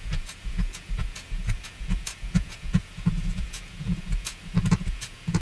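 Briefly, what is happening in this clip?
Needle-nose pliers pulling LEDs and resistors out of a plastic solderless breadboard: scattered small clicks, with irregular low thumps throughout.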